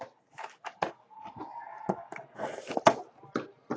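Shrink-wrapped cardboard trading-card hobby boxes being handled on a wooden table: a string of light taps and knocks as a box is lifted off a stack, with a short rustling scrape near the end.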